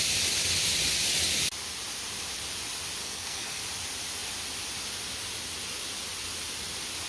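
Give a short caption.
Steady rush of flowing water from a jungle stream, an even hiss with no rhythm.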